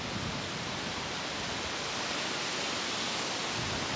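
Hurricane wind and rain making a loud, steady rush, with little gusting on the microphone.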